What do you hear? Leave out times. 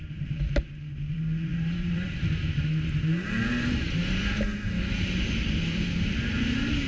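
Snowmobile engine running under way.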